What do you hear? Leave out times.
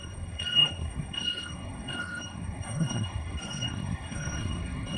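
Reversing alarm of a heavy tandem-axle dump truck beeping in a steady repeating rhythm as the truck backs up, over the low rumble of its diesel engine.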